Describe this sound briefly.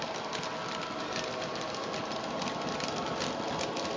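OO gauge model goods wagons rolling along the track, their wheels clicking irregularly over rail joints.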